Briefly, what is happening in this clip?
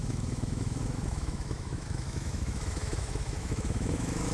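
Trials motorcycle engine running at low revs as the bike is ridden slowly down a forest trail.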